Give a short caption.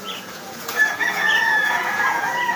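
Roosters crowing.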